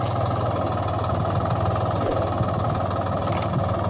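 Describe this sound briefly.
Steady truck engine drone, as of a vehicle idling or running slowly.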